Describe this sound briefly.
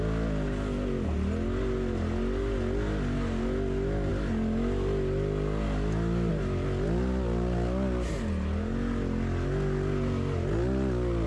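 Side-by-side UTV engine idling steadily.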